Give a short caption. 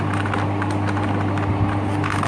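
Plastic clicks and clacks of a Super Square One (SSQ-1) twisty puzzle as its layers are turned by hand.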